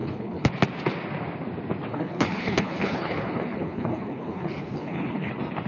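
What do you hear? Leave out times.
Fireworks display.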